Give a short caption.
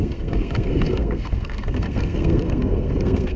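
Wind buffeting a helmet camera's microphone while a mountain bike descends a rough dirt trail at speed, with the rattle of the bike over the ground.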